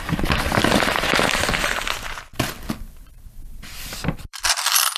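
Stiff old paper crinkling and crackling as it is handled, in several bursts that cut off abruptly.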